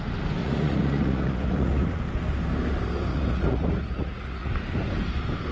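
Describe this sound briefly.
Wind buffeting the microphone of a GoPro on a motorcycle riding through city traffic, over a steady low rumble of engines and tyres.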